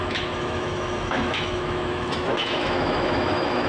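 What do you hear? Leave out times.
Geared-head engine lathe starting up and running, set up to single-point cut a 3/8-24 thread.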